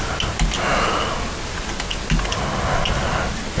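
Computer keyboard keys clicking as a few characters are typed, about half a dozen separate keystrokes spread unevenly over the few seconds.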